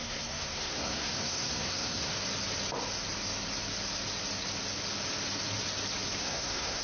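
Two beef hamburger patties sizzling steadily as they fry in oil in a non-stick frying pan, with a single sharp click about two and a half seconds in.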